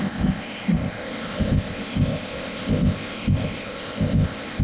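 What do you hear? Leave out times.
Bambu Lab X1 Carbon 3D printer running through its final layers.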